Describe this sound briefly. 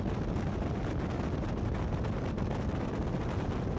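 Caterham Seven race car's engine running hard at speed, heard from an open-cockpit onboard camera under heavy wind buffeting on the microphone. The engine note sags slowly.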